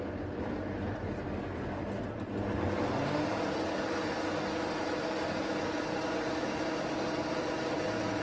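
Countertop blender running steadily as it purées broccoli soup, a motor whir with several steady tones. About two and a half seconds in it gets louder and brighter and then holds steady.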